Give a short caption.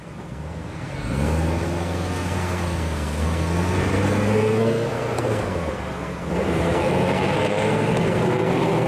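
V8 sports cars, a Chevrolet Corvette C7 Grand Sport and a Ford Mustang Bullitt, rolling past at a low burble.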